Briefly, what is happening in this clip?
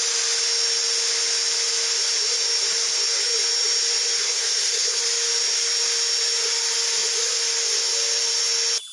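Wood router on a homemade CNC machine running loud and steady with a constant whine as its bit cuts a template profile in plywood.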